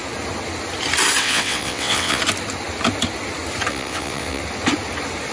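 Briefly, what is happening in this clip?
Rushing river water, a steady loud noise.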